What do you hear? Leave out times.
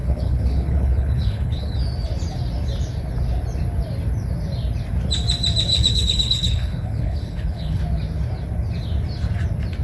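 Small birds chirping over and over.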